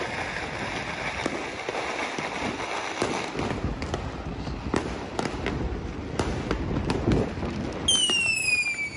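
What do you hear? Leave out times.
Many fireworks going off at once: a steady barrage of bangs, pops and crackling.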